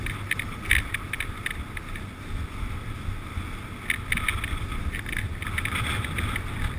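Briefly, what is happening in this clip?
Dog sled runners sliding over packed snow.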